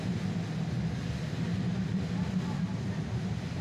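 Naples Metro Line 1 train running, heard from inside the car: a steady, low rumble of wheels on rails and running gear.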